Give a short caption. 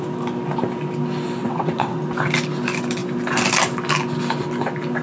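A French bulldog slowly crunching and gnawing a dried duck-neck bone treat.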